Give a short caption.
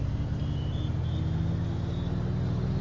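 A motor running.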